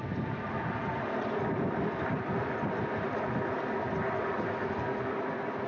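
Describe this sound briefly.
Electric e-bike's hub motor whining steadily under pedal assist in level three, mixed with the hum of 20 by 4-inch fat tyres on asphalt. Wind buffets the microphone underneath.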